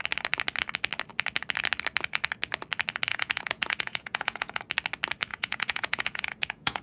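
Continuous fast typing on a VTER Galaxy 80 mechanical keyboard: a dense run of keystroke clacks, many per second, that stops about six and a half seconds in.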